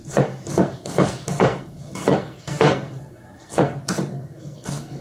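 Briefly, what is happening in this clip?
Chef's knife slicing a red onion on a plastic cutting board.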